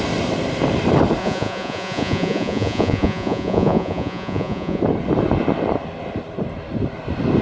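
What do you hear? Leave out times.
ATR 42 twin turboprop's engines and propellers running as the aircraft rolls along the runway.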